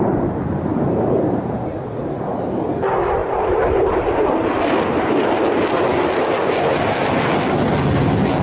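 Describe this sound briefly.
Lockheed Martin F-35 fighter jet passing overhead, the loud rush of its single Pratt & Whitney F135 afterburning turbofan.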